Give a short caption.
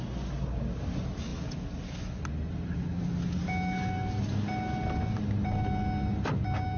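Engine and road rumble inside a shuttle van driving through city streets.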